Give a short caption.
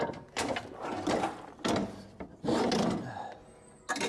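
A run of metal clanks and knocks, some ringing briefly, as parts on the front of a Husqvarna ride-on mower are handled and fitted by hand.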